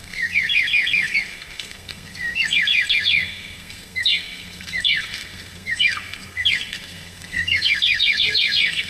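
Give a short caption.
Bird-like chirping.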